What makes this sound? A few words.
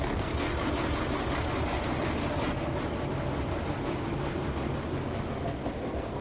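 bulldozer engine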